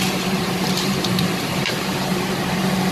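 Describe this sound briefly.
Pot of spiced water at a rolling boil with basmati rice just added: scattered sharp pops and ticks of bursting bubbles over a steady low hum.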